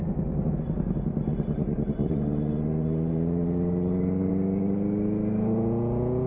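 Benelli 600i's inline-four engine running under way, then pulling through a gear from about two seconds in, its pitch rising gradually as the bike accelerates.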